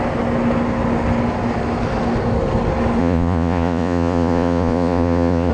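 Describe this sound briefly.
Jet ski engine running at a steady pitch as it tows an inflatable tube ride at speed across the water, over a rush of water noise.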